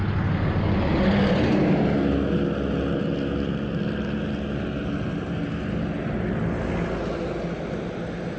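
Engine of a passing vehicle, loudest about one and a half seconds in with its pitch dropping slightly as it goes by, then slowly fading away.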